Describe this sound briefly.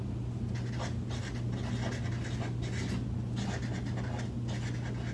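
Felt-tip marker writing on chart paper: faint, short, irregular strokes as words are written out.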